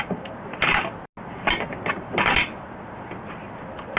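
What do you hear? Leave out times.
Irregular clicks and knocks, coming in bunches, as a drain camera's push cable and snare are worked back and forth in a toilet bowl.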